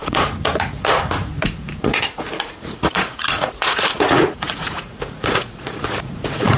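Camera gear (a camera body, lenses, drone batteries) being handled, set down and packed into a camera backpack: a quick, irregular run of clacks, knocks and rustles, several a second.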